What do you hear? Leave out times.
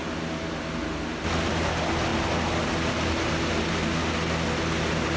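Steady background hiss with a faint low hum, the noise of a room.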